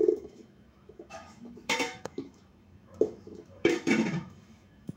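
A steel spoon and stainless steel dishes being handled: several brief scrapes and clatters about a second apart, then a sharp click near the end.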